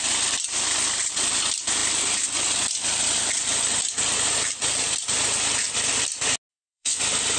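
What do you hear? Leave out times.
Fiat 480 tractor's diesel engine running steadily under load, driving a long flat belt and line-shaft pulleys that turn two tubewell pumps.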